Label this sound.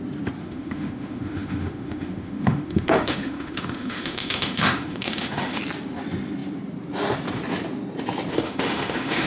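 plastic bag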